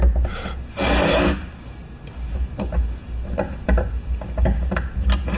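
A metal hand tool scraping and clicking in the valve pocket of a pressure-washer pump head while a stuck valve part is worked at: one longer scrape about a second in, then a run of small clicks and taps.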